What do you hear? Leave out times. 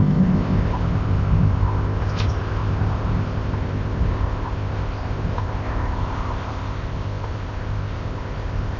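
Road traffic on a busy multi-lane road.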